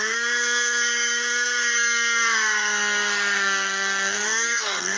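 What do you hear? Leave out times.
Large Stihl two-stroke chainsaw running at high revs while ripping lengthwise through a log in freehand milling.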